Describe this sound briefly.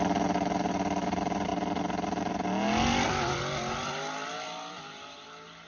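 Turbocharged V8 drag car with a three-speed TH400 automatic, revving hard.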